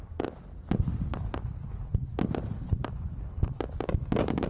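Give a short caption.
Fireworks barrage: aerial shells bursting in quick succession, sharp bangs over a low rumble.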